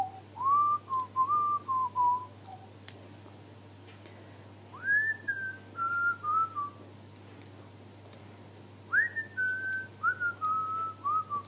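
A person whistling a tune in three short phrases, each starting with an upward slide and then stepping down in pitch through a few short notes.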